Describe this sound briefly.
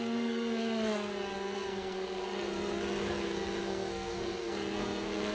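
Racing quadcopter's brushless motors and propellers whining, heard from the drone's onboard camera.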